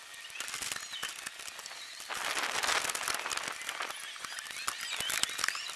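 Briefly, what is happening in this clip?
Rustling, crackling and clicking of work sounds while vinyl siding panels are handled and fitted, sped up along with the footage.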